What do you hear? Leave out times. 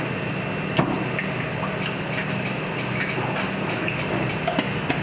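Steady commercial kitchen background noise, an even hiss over a low hum, with a few sharp clicks and taps.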